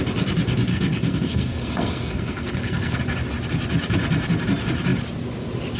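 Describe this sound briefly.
Wax crayon rubbing faintly on paper, in short colouring strokes made in one direction.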